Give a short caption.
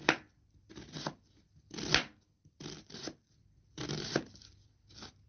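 Kitchen knife chopping a peeled onion on a plastic cutting board.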